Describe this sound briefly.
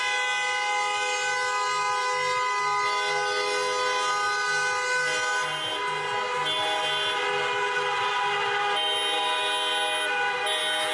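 Car horns of a slow protest car convoy honking continuously as the cars pass, several horns at different pitches sounding at once and overlapping.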